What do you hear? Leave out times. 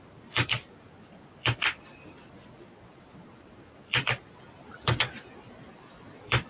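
Paper piercing tool punching holes through stencilled cardstock into a foam pricking mat to mark stitching holes.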